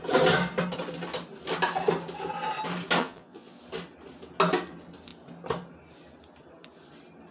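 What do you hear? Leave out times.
Metal pots and pans clattering and knocking together as a frying pan is pulled out from among the kitchen utensils.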